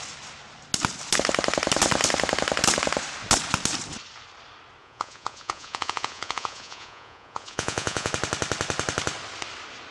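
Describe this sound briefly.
Small-arms fire.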